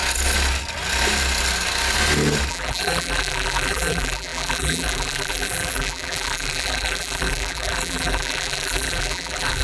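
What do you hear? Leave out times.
Longarm quilting machine stitching freehand, a faint running rattle over a steady low motor hum.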